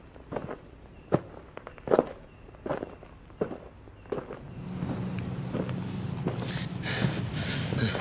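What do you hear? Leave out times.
Footsteps on hard ground.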